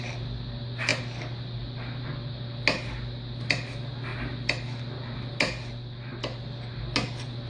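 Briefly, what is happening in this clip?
Kitchen knife chopping a jalapeño pepper on a cutting board.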